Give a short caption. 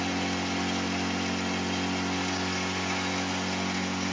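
Outboard motor of a small boat running steadily at speed.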